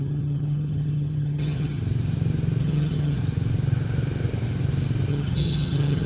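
A steady low engine hum, growing louder about one and a half seconds in, with a short high squeak near the end.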